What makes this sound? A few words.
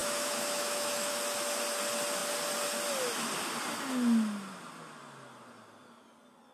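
blower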